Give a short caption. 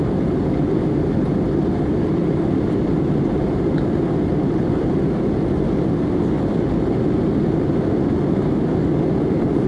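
Steady cabin noise inside an Airbus A320neo in flight: a low, even drone from its CFM LEAP-1A turbofans mixed with the rush of air over the fuselage, heard from a window seat over the wing.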